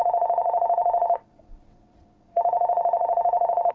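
A telephone ringing over a phone line as a call goes through: two rings, each a steady buzzing two-tone ring with a rapid flutter. The first ring ends about one and a half seconds in, and the second starts a little past the middle.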